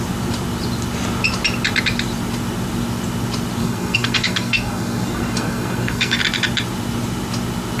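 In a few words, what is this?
parrot beak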